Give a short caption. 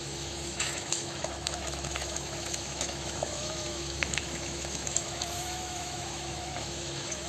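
Pani puri shells sizzling steadily as they deep-fry in hot oil in a metal wok.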